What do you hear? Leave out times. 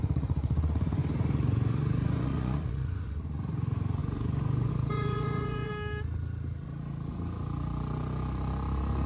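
Royal Enfield Bullet 350's single-cylinder engine running loud through an aftermarket 'Mini Punjab' silencer while riding.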